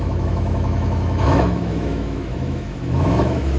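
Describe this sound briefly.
2022 GMC Sierra 1500 AT4's 6.2-litre L87 V8 through GM's cat-back performance exhaust, heard at the tailpipes.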